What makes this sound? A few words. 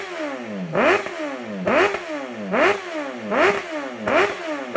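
motorcycle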